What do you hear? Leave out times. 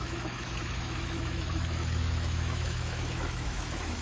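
Water running and splashing steadily in a small waterfall, with a low steady hum underneath.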